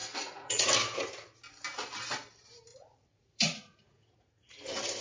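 Steel and ceramic plates clattering against each other in a stainless steel sink, with a fork scraping food scraps off a plate, then one sharp clink. Near the end a tap starts running steadily into the sink.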